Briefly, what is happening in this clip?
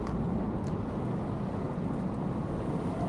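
Steady low rumble of traffic and of a Onewheel rolling over a concrete path, with a few faint clicks.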